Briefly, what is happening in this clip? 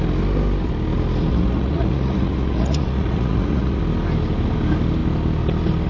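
Sport motorcycle's engine running steadily at low speed under the rider.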